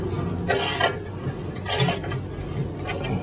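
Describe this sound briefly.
Metal tools clinking and tapping on the bolts of a clamp around a linear actuator's tube as the bolts are tightened, in irregular clicks, some in quick clusters.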